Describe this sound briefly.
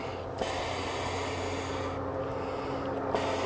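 An inflatable PVC outrigger float being blown up by mouth through its valve.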